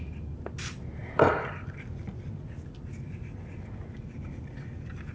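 Two brief hisses from an aerosol can of silicone lubricant sprayed onto the water pump's O-rings, then a sharp knock about one and a half seconds in as the metal can is set down on the wooden workbench. Faint handling of the plastic pump follows.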